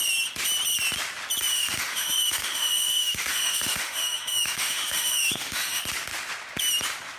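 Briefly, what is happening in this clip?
Hand-held fireworks going off in rapid succession: a dense run of sharp pops and bangs, with a high, wavering whistle that keeps breaking off and starting again.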